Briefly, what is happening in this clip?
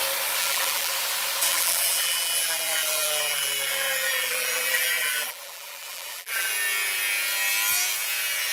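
Angle grinder with a 1 mm thick slitting wheel cutting through 1.6 mm stainless steel sheet.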